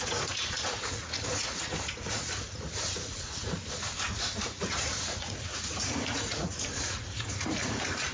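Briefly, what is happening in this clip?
Litter of Australian cattle dog puppies nursing from their standing mother: faint suckling with many small, quick wet clicks throughout.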